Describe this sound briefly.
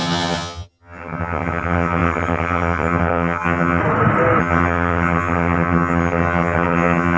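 Diesel coach bus engine running close by.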